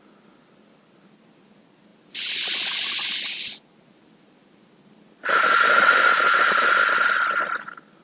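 A woman's slow, deep breathing: one inhale of about a second and a half starting about two seconds in, then a longer exhale of about two and a half seconds.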